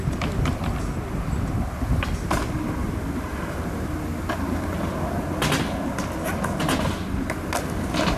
lippstadt, skateboarders
skateboard training area.
recorded june 23rd, 2008.
project: "hasenbrot - a private sound diary"